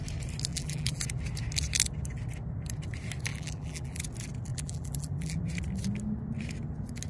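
Tape and paper crackling in a run of small crisp clicks as fingers peel tape off a new drain-plug crush washer, over a steady low hum. A low tone slowly rises in pitch in the second half.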